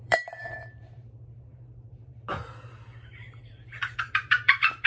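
A thrown marker hits a ceramic mug with a sharp clink and a brief ring, followed by a softer knock about two seconds later. Near the end a woman laughs in quick, rhythmic bursts, the loudest sound.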